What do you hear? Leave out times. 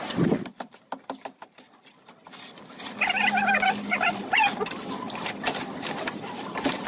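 Dry creeper vines and brush crackling, snapping and rustling as they are torn off a wall by hand, a dense run of irregular clicks and snaps.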